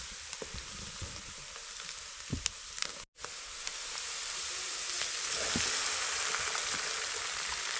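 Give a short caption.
Chopped food sizzling in oil in a steel frying pan.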